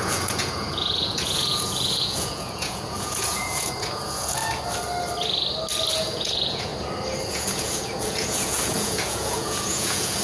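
Birds and insects calling: a high, pulsed three-note call repeats about every four to five seconds over fainter chirps, with scattered crackles of dry leaves and twigs underfoot.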